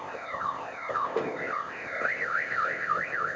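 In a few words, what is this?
fireworks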